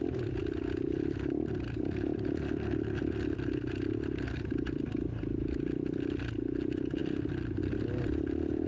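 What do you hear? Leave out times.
Can-Am Maverick X3 Turbo's turbocharged three-cylinder engine working hard in all-wheel drive up a rough trail climb. It revs up and down over and over as the throttle is worked.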